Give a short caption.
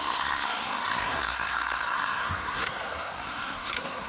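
Small two-stroke gasoline engine of a 1/5-scale Losi 5IVE-T RC truck running at high revs as it drives, its pitch climbing and falling.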